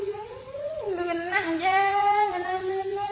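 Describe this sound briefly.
Baby monkey crying.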